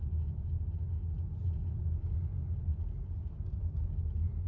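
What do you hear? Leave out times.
Steady low rumble inside the cabin of a moving Hyundai Palisade: road and tyre noise with the drivetrain running underneath.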